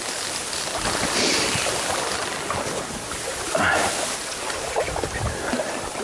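Steady rush of a trout stream with a hooked brown trout splashing at the surface; the loudest splash comes about three and a half seconds in, with smaller ones after.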